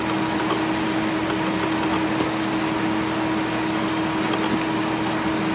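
Steady room hum with an even hiss: a constant low tone with no distinct events, as from a running computer or fan.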